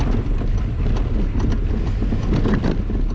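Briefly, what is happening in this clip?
Wind buffeting the microphone with a steady low rumble, over the gritty crunch of mountain-bike tyres rolling on a gravel path.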